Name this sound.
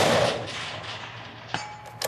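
rifle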